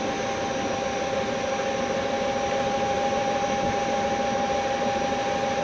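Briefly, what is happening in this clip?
Urban electric tourist train's drive motor running with a steady two-note whine over road and rolling noise.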